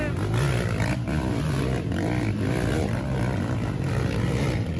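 Several racing quad ATVs climbing a dirt hill one after another, their engines running hard in a dense, continuous drone whose pitch keeps rising and falling as the riders work the throttle.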